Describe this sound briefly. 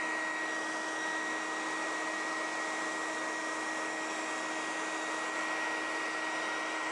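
Bee vacuum running steadily, its motor giving a constant hum with a high whine over the rush of air through the hose as it sucks up bees.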